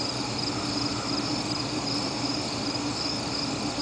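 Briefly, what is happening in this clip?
Steady chorus of crickets chirping in the night, a continuous high trilling pulse that does not let up.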